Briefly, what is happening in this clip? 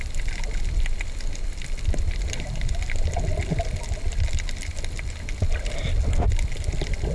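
Underwater sound heard through a GoPro's waterproof housing: a muffled, steady low rumble of moving water, with scattered faint clicks and knocks.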